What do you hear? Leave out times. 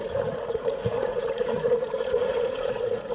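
Underwater scuba breathing: bubbles from a diver's regulator exhaust bubbling and gurgling.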